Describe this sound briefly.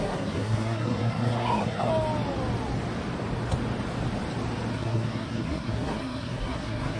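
Steady rush of wind and road noise from a moving car, with wind buffeting the microphone over a low, even engine and tyre hum.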